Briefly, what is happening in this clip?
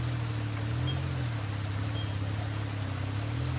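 Suzuki Jimny engine running at low revs, its pitch rising and falling gently as the 4x4 crawls over creek-bed boulders, over the steady rush of the stream.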